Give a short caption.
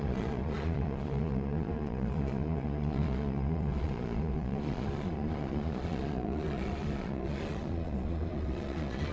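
Tram running, heard from inside the passenger cabin: a steady rumble of wheels on the rails and the car body, with faint whining tones that come and go.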